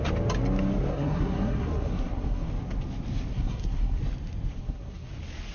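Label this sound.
truck engine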